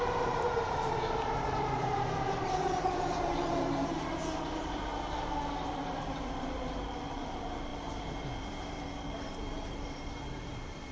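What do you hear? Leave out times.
Electric traction whine of an SMRT C151A metro train heard from inside the car.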